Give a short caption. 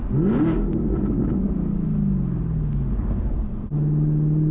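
Supercharged 6.2-litre LT4 V8 of a Chevrolet Camaro ZL1 through a Corsa NPP exhaust, heard from inside the cabin.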